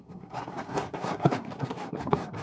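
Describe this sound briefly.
Hand brush and dustpan sweeping spilled litter, droppings and food crumbs out of a plastic rat-cage tray: irregular scraping and rustling broken by small clattering knocks.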